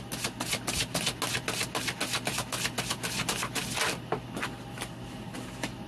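Tarot cards being shuffled by hand: a rapid patter of card clicks for about four seconds, then one loud snap and a few scattered clicks.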